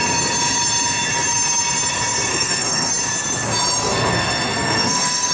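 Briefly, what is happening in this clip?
Freight train of tank cars rolling slowly past, its wheel flanges squealing in several high steady tones over the rumble of the wheels.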